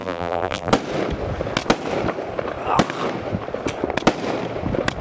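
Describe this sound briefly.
Casino 1.3G firework barrage cake firing.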